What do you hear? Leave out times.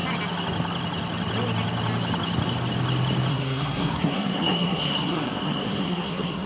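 Metal lathe turning down a steel axle end, its tool peeling off long curling chips. The machine runs steadily.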